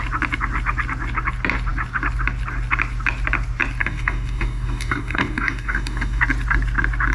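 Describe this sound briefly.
A metal stir rod scraping and clicking rapidly against the sides of a glass measuring cup while stirring colourant and flake into liquid soft plastic, over a steady low hum.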